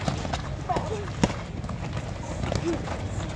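Boxing gloves landing in a few sharp smacks during sparring drills, mixed with short shouted voice calls, one of them loud near the start.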